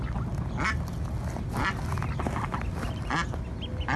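A duck quacking: three short calls spaced about a second or more apart.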